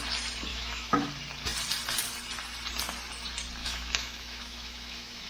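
Chopped shrimp sizzling in a stainless steel wok while a wooden spatula stirs it, with a few sharp taps of the spatula against the pan, the loudest about half a second in.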